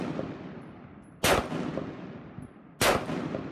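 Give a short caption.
Custom-built AR-15-style rifle fired semi-automatically from a rest.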